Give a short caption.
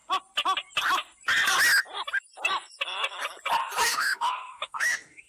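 Black-crowned night herons calling.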